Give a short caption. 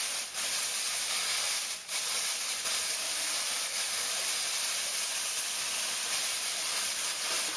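Plastic packaging rustling and crinkling close to the microphone as a subwoofer is unwrapped.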